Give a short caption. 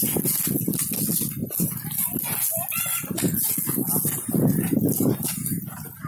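Indistinct voices of a group walking together, with crackling footsteps on dry ground and a bird calling now and then.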